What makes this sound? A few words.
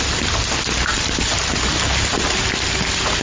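rain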